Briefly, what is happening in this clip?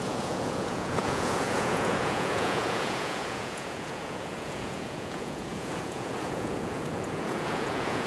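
Small waves breaking and washing up a sandy beach.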